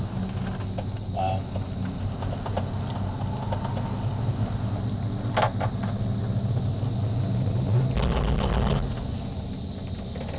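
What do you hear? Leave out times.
Steady low hum of a cable car gondola running along its cable, under a steady high insect drone from the rainforest.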